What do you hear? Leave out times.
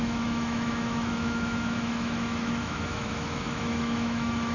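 CNC milling machine cutting an aluminium plate with a small end mill: a steady machine whine over the noise of the cut.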